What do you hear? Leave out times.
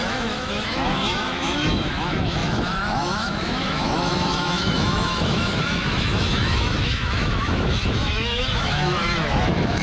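Several large-scale RC race cars' small two-stroke engines running together on a dirt track, each repeatedly revving up and dropping off as the cars race, jump and brake.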